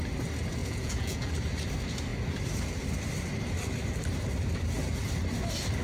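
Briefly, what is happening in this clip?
N700A Shinkansen running at speed, heard inside the passenger cabin: a steady low rumble, with a few faint clicks.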